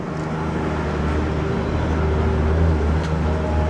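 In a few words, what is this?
vehicle engine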